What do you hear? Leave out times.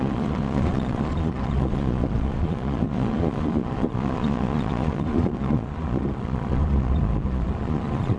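A 1964 Corvette's 327 cubic-inch V8 pulling the car down the road under throttle through its Powerglide automatic, heard from the driver's seat.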